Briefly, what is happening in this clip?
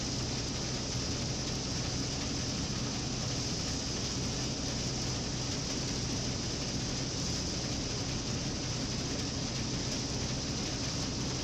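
Claas Matador Standard combine harvester running steadily while cutting and threshing, heard close up from the open driver's platform: engine and threshing works together make a loud, unbroken mechanical drone.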